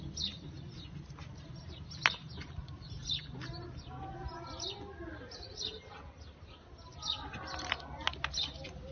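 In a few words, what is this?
bird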